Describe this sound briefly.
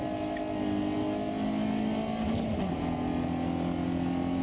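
BMW E36 318iS race car's four-cylinder engine heard from inside the cabin, running at high revs under load. Its pitch climbs steadily and falls back several times as it works through the gears.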